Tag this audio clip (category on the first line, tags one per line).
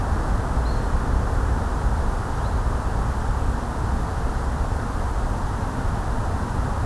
Soundscapes > Nature
meadow
soundscape
phenological-recording
alice-holt-forest
field-recording
natural-soundscape
nature
raspberry-pi